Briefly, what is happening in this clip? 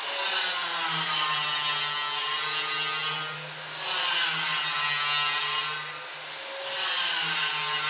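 Stick (SMAW) welding arc burning an E6013 electrode on a vertical seam in steel.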